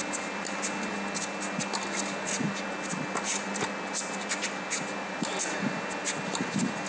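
Tennis rally on a hard court: racket strikes on the ball and ball bounces, with many short, sharp scuffs from the players' shoes over a steady crowd hum.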